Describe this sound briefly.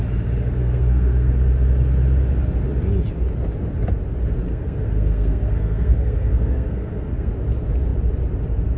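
A car driving along a narrow paved road: a steady low rumble of engine and tyres.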